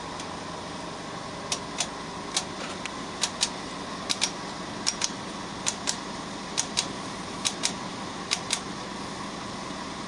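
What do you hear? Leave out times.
Light, sharp metal clicks and taps at irregular intervals, from a gloved hand working the brake caliper and pads on a truck's air-disc brake, over a steady mechanical hum.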